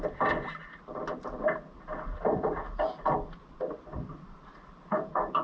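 Irregular knocks, clicks and rattles of fishing gear in an aluminum boat as a fish is reeled in and netted.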